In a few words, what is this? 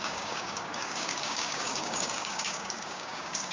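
water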